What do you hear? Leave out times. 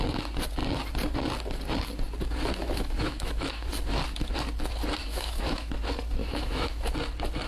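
Shaved ice crunching and crackling as it is bitten and chewed, picked up close on a clip-on microphone: a dense, unbroken run of small cracks.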